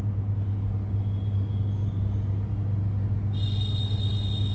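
Hot air rework station blowing on a phone board to reflow the solder balls under a reballed CPU chip: a steady blower hum and rush of air. A high thin whine joins about three and a half seconds in.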